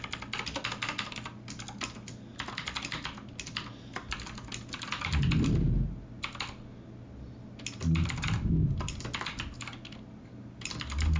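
Typing on a computer keyboard in quick bursts of keystrokes with short pauses between them. A few brief low sounds come in between, the loudest about five and a half seconds in.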